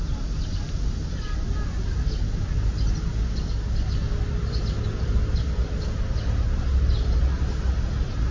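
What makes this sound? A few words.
cicada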